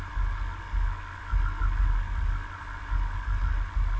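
Steady low hum and rumble of the recording's background noise, with faint steady tones above it and no distinct events.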